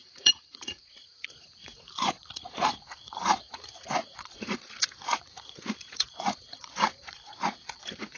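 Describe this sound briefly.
People eating at a table: chewing and biting on grilled meat.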